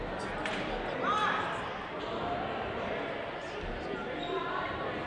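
Chatter of players and spectators echoing in a large gym, with a ball striking the hardwood floor about half a second in and sneakers squeaking on the court just after.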